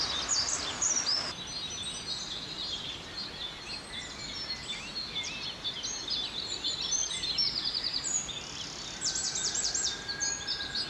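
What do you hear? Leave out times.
Songbirds singing, many short chirps and trills overlapping.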